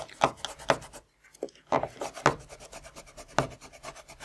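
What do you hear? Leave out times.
Rag wrapped over a knife blade rubbing and scraping along a car's black rubber door moulding, cleaning out paint overspray that is stuck deep in the moulding.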